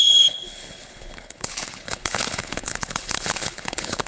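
Small firework fountain burning: a loud whistle sliding slowly down in pitch cuts off about half a second in, followed by dense crackling.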